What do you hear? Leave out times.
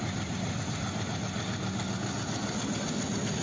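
Twin ALCO diesel locomotives hauling a passenger train.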